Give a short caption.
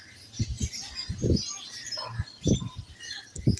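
High, scattered chirps and twittering from albino red-eyed lovebirds in a wire cage.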